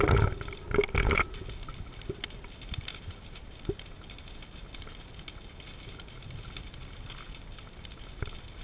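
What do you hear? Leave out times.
Scuba diver's exhaled bubbles from the regulator gurgling past a mask-mounted camera in irregular bursts.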